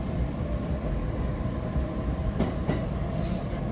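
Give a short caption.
227 series electric multiple unit running along the line, heard from just behind the driver's cab: a steady rumbling ride noise with faint steady tones over it and a few sharp clicks.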